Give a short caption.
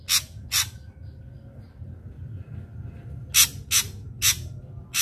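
Ashy drongo singing.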